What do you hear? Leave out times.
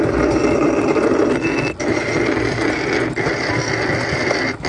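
Antique L. H. Olmsted hand-cranked grinder (1906 patent) running: its belt-driven grinding stone spins with a steady whirring grind, broken by a few brief pauses, used here for removing rust by hand.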